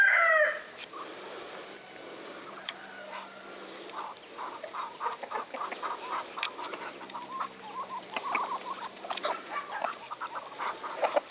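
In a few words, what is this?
poultry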